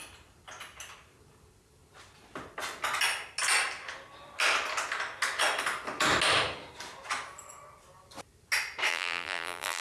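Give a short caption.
Metal latch hardware clicking and knocking against a wooden frame as latches are fitted, a run of short, sharp knocks with quiet gaps between them.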